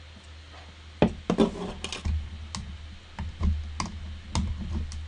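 A run of irregular sharp clicks and light taps over a steady low hum. The clicks start about a second in and stop shortly before the end.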